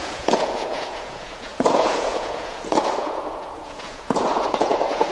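Soft tennis rally: the soft rubber ball popping off rackets and bouncing on the court, five sharp knocks about a second apart, each echoing through the roofed hall.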